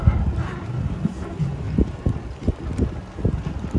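Golf cart rolling along a bumpy sandy dirt track: a low rumble with irregular thumps and jolts as it goes over the ruts, and wind buffeting the microphone.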